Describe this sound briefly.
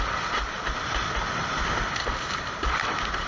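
Fanatic Bee windsurf board sailing fast through chop: steady rushing water and wind buffeting the action camera, broken by a few sharp slaps of the hull on chop.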